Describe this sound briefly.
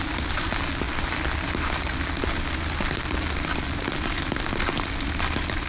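Steady rain falling, with many irregular sharp taps of drops landing close by.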